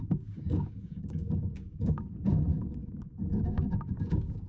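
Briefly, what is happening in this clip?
Repeated irregular splashes and knocks at the side of a paddleboard as a hooked fish thrashes at the surface and is fought up beside the board.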